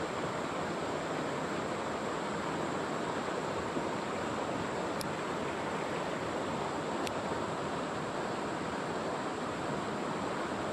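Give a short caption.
Steady rush of a rocky mountain stream running through rapids.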